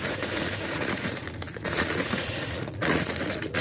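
Plastic food packaging crinkling and rustling as it is handled and stacked onto a shelf, a near-continuous crackle with short breaks about two and three seconds in.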